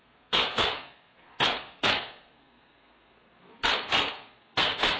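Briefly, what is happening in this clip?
Glock-style pistol firing: about eleven single shots at uneven intervals.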